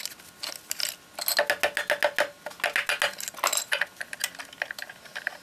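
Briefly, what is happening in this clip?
Metal-on-metal clinking and rattling from the steel spindle, gears and cone pulley of an Atlas Craftsman lathe headstock being worked loose and slid apart by hand.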